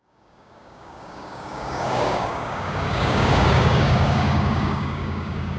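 A motor vehicle passing by: a low engine hum with road noise swells to a peak a few seconds in, then slowly fades away.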